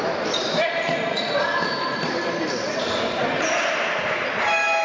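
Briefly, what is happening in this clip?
Live sound of an indoor basketball game in a large, echoing gym: voices calling out, sneakers squeaking and the ball bouncing on the court.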